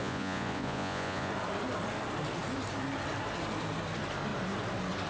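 Busy exhibition-hall ambience: a steady wash of crowd chatter and hall noise, with fragments of distant voices.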